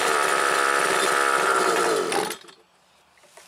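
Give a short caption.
Haifly 3.6 hp two-stroke outboard motor running, just started with the choke off, its speed rising and falling as the tiller throttle is worked.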